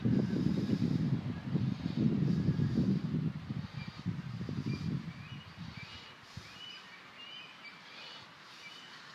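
Birds chirping outdoors in short, repeated high calls, over an irregular low rumble that fades out about five seconds in.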